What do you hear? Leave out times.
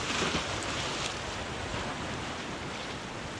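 Waves washing and splashing against jetty rocks, with wind buffeting the microphone.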